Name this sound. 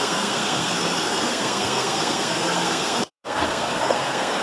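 waterfall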